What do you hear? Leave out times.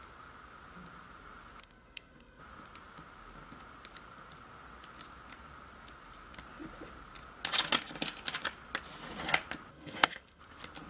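Sheet of origami paper being folded and creased by hand: short, brisk scraping and rustling bursts as folds are pressed flat, the last ones from a ruler edge run along a crease. A faint steady high hum sits underneath.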